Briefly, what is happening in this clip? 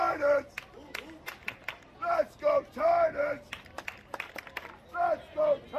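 Baseball crowd shouting and chanting in short, repeated calls that come in clusters over a bed of crowd noise, with sharp clicks mixed in.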